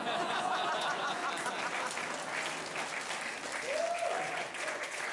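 Studio audience applauding and laughing after a punchline, with one voice calling out briefly about four seconds in.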